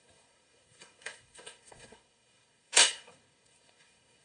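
Kitchen dishes and utensils being handled: a few light clicks, then one sharp clack about two and a half seconds in, the loudest sound.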